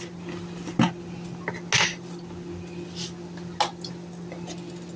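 Three sharp clicks and taps as kitchen containers are handled, the loudest about two seconds in, over a steady low hum.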